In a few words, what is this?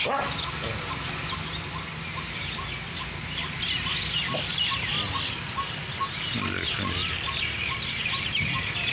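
birds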